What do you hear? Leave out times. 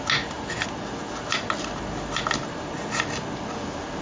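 Tiny miniature knife cutting a carrot into rounds on a wooden cutting board.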